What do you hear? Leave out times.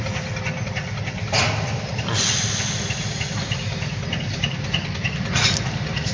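An engine idling, a steady low rumble heard from inside a car, with a few short knocks or clicks.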